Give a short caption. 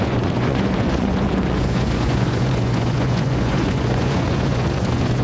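Multirotor drone's electric motors and propellers humming steadily, with wind buffeting the onboard microphone.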